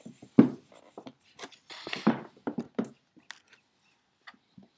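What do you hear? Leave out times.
Two cats scuffling on a hardwood floor: irregular soft thumps, knocks and scrapes of paws and bodies.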